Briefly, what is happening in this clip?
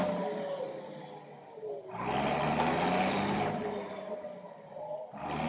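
Case 1455XL tractor's diesel engine running steadily with a constant high whine.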